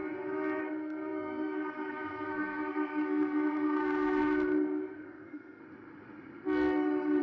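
Diesel locomotive horn blown for a road crossing: a long, loud chord that breaks off about four and a half seconds in and sounds again a second and a half later.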